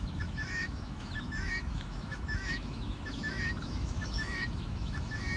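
A small bird singing the same short chirping phrase over and over, about once a second and seven times in all, over a steady low background rumble.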